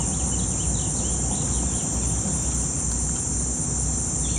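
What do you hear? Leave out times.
Steady high-pitched buzzing of insects.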